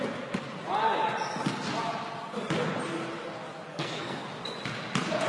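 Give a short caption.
A basketball bouncing on a wooden gym floor during play, with many short sharp hits scattered through, under indistinct voices of players calling out.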